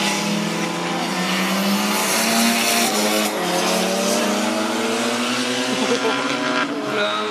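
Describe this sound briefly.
Drift cars sliding through a corner in tandem: engines revving hard, their notes climbing and falling again and again as the throttle is worked, over the steady squeal of spinning tyres.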